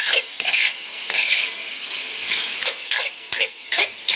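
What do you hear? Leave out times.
Metal spatula scraping and clinking against a wok as a panful of green chafer beetles fries with lemongrass, over a steady sizzle.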